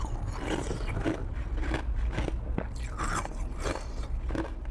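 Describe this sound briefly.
Close-up crunching of hard ice chunks between the teeth and chewing, a rapid run of sharp cracks, with a metal spoon scooping ice from the container.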